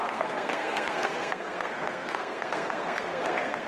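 Crowd of spectators at a swim meet applauding, with many sharp claps and some voices, easing slightly about one and a half seconds in: applause at the finish of a relay race.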